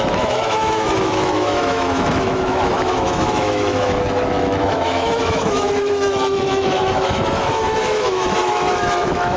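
Racing motorcycles going past on the track, their engines running at high revs with several engine notes rising and falling in pitch over one another.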